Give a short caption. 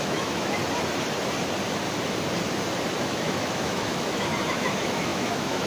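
Steady rush of a shallow river running over rocks and boulders.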